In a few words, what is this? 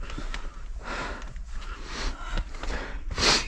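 breathing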